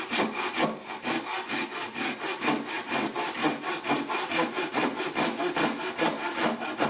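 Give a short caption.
Hand saw cutting wood in quick, even back-and-forth strokes.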